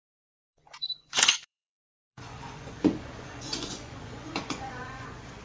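A brief sharp clack, then the steady hum of a restaurant room with a dull knock and a few dishes clinking on a table.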